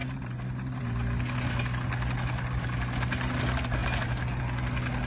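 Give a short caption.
Kubota KX016-4 mini excavator's three-cylinder diesel engine running steadily as the machine drives on its rubber tracks across concrete.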